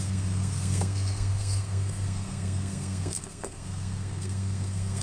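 Steady low hum, over a few light knocks of cut-out aromatic cedar puzzle pieces being handled: one about a second in and a couple a little past the middle.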